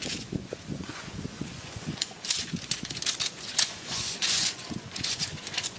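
A bundle of aluminium-alloy tent poles being pushed into a fabric pole bag: fabric rustling and scraping in repeated rushes, with light knocks and clacks as the poles shift against each other.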